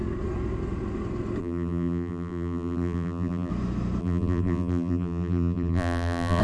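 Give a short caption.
ATV engine running while riding, with some revving.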